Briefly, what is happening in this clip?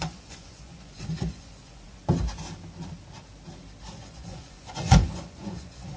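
Bread dough being stretched out on a wooden cutting board: a few soft knocks and rubbing against the board.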